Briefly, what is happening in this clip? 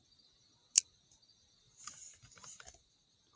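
Crickets trilling steadily.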